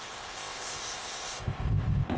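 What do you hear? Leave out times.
An aerosol can of Gum Out carb and choke cleaner sprays through its red straw into a small-engine carburetor's holes and passages. It goes in three hissing bursts.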